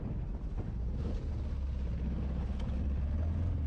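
Outboard motor of a small fibreglass fishing boat running steadily, a low even drone, with a few faint ticks over it.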